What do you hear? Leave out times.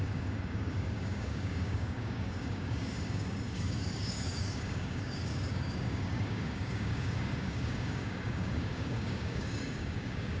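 Freight cars of an intermodal train rolling past, a steady loud rumble of steel wheels on rail, with high wheel squeals coming and going.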